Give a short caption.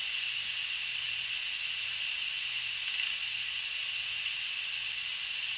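Instant Pot pressure-release valve hissing steadily as steam vents during a quick release after pressure cooking. It is spitting a little water with the steam, which the cook puts down to too much water in the pot.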